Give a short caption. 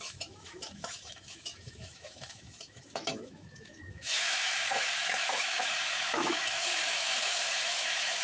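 Hot oil sizzling in a kadhai as food fries.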